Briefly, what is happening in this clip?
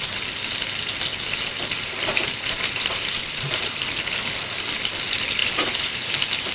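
Butter melting and foaming in a hot frying pan, sizzling with a fine steady crackle.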